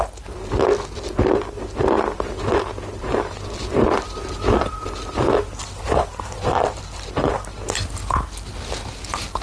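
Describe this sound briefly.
Close-up crunchy biting and chewing of a hard, brittle grey slab.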